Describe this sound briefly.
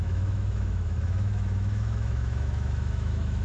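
CFMOTO ZForce 950 side-by-side's V-twin engine running at low, varying throttle on a rough trail, heard from on board as a steady low drone.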